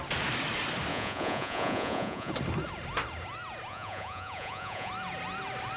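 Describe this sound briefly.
Car-chase sound.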